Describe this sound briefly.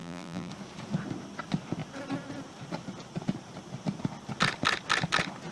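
Horse cantering on a sand arena under a rider, its hoofbeats on the sand coming as soft, repeated thuds.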